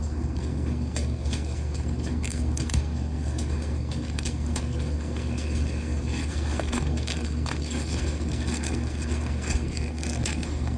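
Leafy garden greens being picked by hand: irregular small snaps and crisp rustles as leaf stems are broken off and the wet leaves brushed. A steady low hum runs underneath.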